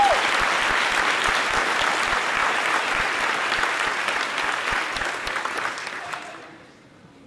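Audience applauding, with a short high-pitched call right at the start. The applause dies away about six and a half seconds in.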